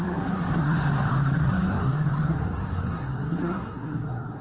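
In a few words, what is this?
motor vehicle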